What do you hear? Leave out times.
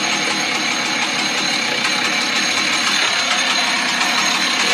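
Husqvarna 110 two-stroke chainsaw idling steadily between cuts.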